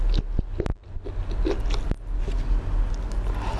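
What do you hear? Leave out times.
Close-miked crunching bites and chewing of a deep-fried chicken drumstick's crispy coating.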